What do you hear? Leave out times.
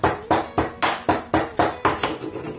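Stone pestle pounding cardamom pods in a stone mortar.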